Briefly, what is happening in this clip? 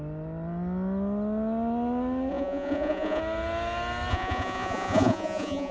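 Triumph Daytona 675R inline-three sport bike with an Arrow exhaust accelerating hard past.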